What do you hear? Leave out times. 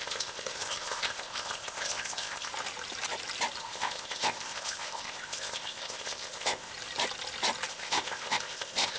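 Steady trickling of water, with frequent irregular short crunching clicks from a European hedgehog chewing dry food pellets.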